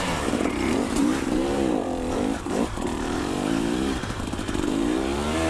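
Two-stroke dirt bike engine being ridden under throttle, its pitch rising and falling about once a second as the revs go up and down.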